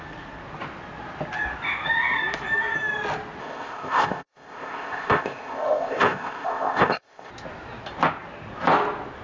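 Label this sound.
cleaver chopping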